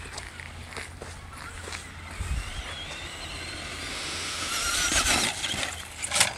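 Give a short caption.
Brushed electric motor of a Traxxas Stampede RC truck whining, with tyres crunching on gravel, as the truck drives off and back.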